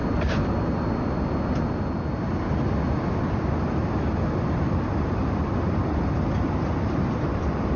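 Steady rumble and rush of airliner cabin noise inside a Boeing 787, with one short click about half a second in.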